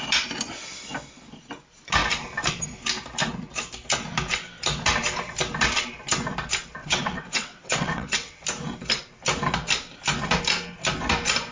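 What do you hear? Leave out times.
Keyway broach being pressed down through the bore of a 49-tooth gear in a shop press, cutting the keyway.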